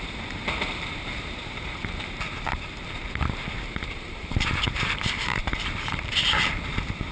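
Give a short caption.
Shallow storm floodwater sloshing and splashing around the camera, with wind and sharp splashes now and then.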